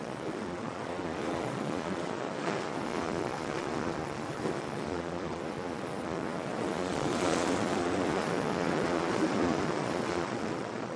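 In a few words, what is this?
waves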